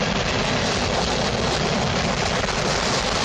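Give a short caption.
Freight cars of a passing train, tank cars and boxcars, rolling by close at hand: a loud, steady noise of steel wheels on the rails.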